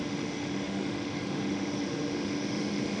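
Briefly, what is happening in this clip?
Jet airliner's engines and cabin air heard from a passenger seat on the approach to landing: a steady rushing drone with a low hum and a faint high whine.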